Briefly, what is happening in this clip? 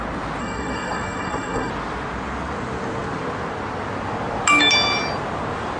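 Steady background street noise.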